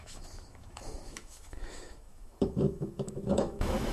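Scattered light clicks and scrapes of a cordless impact driver being handled and set onto a screw on a lawn mower deck, with a louder noise building in the last half second.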